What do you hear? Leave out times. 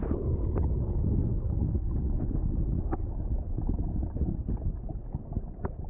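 A small stream trickling over rocks into a pool, a bright splashing hiss.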